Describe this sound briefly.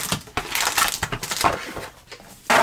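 Plastic wrapping on a Panini Chronicles football card box and its packs crinkling and tearing as they are unwrapped and handled by hand. The crinkling is irregular.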